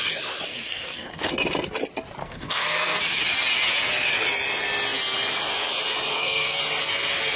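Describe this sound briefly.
Angle grinder with a cut-off disc cutting through the thin steel wall of an empty gas cylinder around its outlet valve.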